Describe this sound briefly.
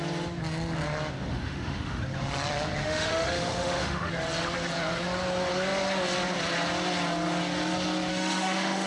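Speedway saloon cars racing on a dirt oval, several engines running hard at once, their pitch rising and falling as the drivers go on and off the throttle.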